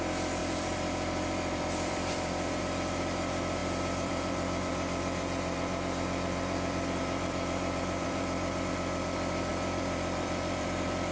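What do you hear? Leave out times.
Air compressor running steadily, with a few short hisses of compressed air from a blow gun blowing dust out of holes drilled in concrete for epoxy-set rebar.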